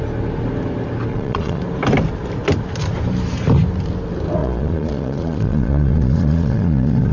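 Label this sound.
car engine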